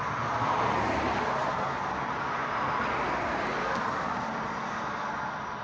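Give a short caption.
A road vehicle passing by.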